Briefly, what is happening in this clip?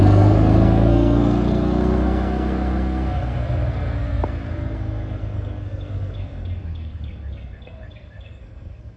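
1969 BMW R60/2's 600 cc flat-twin engine as the motorcycle approaches, passes and rides away.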